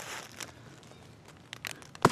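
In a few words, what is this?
knife stab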